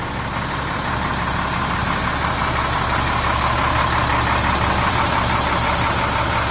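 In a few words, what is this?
truck engine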